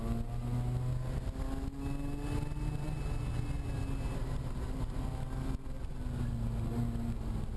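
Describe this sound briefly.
Mazda RX-8's Renesis two-rotor rotary engine, with an aftermarket HKS exhaust, heard from inside the cabin at racing pace: revs climb, drop back at shifts or lifts, and climb again several times.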